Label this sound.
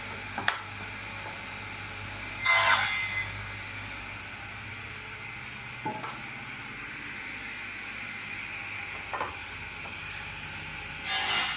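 table saw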